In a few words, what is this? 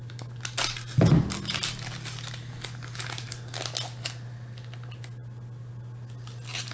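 foil wrapper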